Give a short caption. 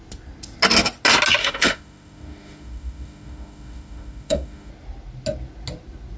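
Small clicks and taps of a fly-tying bobbin and thread being handled and wrapped around a hook held in a vise.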